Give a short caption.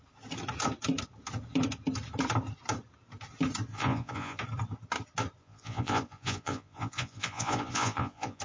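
A short screwdriver turning out the screws in the freezer compartment of a one-door refrigerator, heard as runs of rapid clicking and scraping in bursts with short pauses between them.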